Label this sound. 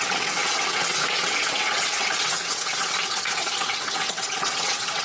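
frying fish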